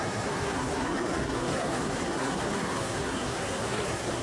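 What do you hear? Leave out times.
F/A-18 Super Hornet jets passing overhead in formation.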